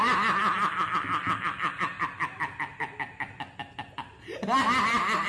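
Loud laughter: a long run of rhythmic laughing pulses, about five a second, that fades away, then breaks out again near the end.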